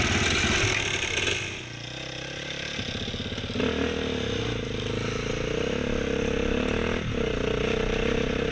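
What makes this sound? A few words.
motorcycle engine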